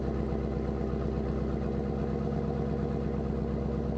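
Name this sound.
car engine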